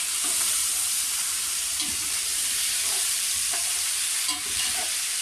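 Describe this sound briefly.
Chicken pieces, tomatoes and green chillies sizzling in hot ghee in a large metal pot while being stirred with a metal slotted spoon, which scrapes and clinks against the pot now and then over the steady hiss of frying.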